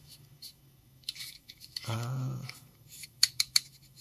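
Fingers handling a small diecast model car with a plastic base, making faint ticks early on and three sharp clicks near the end.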